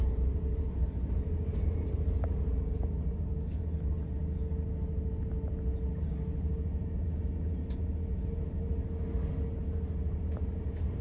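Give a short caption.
Scania K124 IB bus's diesel engine running on the road: a steady, heavy low rumble with a constant higher hum over it.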